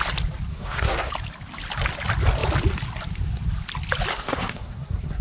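Boots sloshing through shallow seawater, with scattered small splashes, over a steady low rumble of wind on the microphone.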